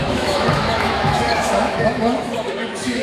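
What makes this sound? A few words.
basketball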